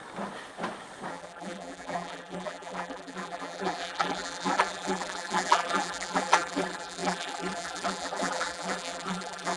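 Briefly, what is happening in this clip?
Steam locomotive under way, with hissing steam over a fast, even rhythm of beats.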